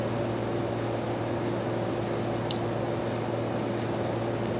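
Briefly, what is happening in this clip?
Steady background hum and hiss, with a low electrical-sounding drone and faint high tones.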